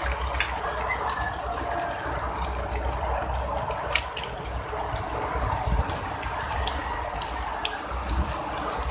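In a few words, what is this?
frying egg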